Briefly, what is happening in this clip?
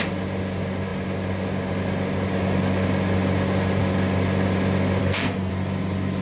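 Electro-hydraulic thruster drum brake on a winch being cycled open and closed.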